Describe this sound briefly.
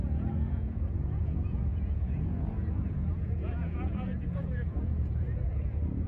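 Chatter of many voices in a crowd, none standing out, over a steady low rumble.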